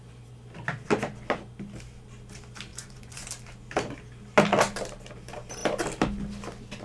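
Trading-card packaging being handled and opened: a few short crinkles and taps, loudest about four and a half seconds in, over a steady low electrical hum.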